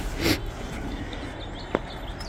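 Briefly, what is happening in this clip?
Small songbirds chirping in short sweeping calls.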